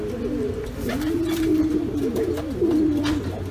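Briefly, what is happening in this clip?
Male pouter pigeon cooing over and over.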